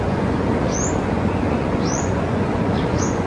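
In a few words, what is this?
bird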